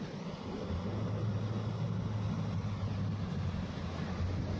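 Off-road 4x4 engine running steadily as it drives through a shallow river, over the rush and splash of the water; the engine's low hum comes up about half a second in.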